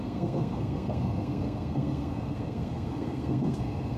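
Steady running rumble inside a moving Hanshin electric train car, with wheels rolling on the rails.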